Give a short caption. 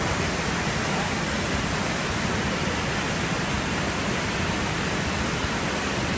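Willamette Falls' whitewater pouring over the falls, a steady, unbroken rushing noise that holds an even level throughout.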